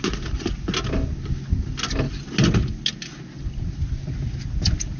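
Fishing rods being handled in their holders on a boat: scattered clicks and taps, with one loud knock about two and a half seconds in, over a steady low rumble.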